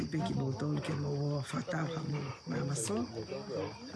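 A woman talking, with a steady high-pitched chirring of night insects in the background.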